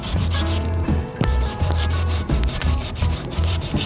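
Hand sanding block rubbed back and forth over hardened Bondo body filler, in quick, even rasping strokes with a brief pause about a second in.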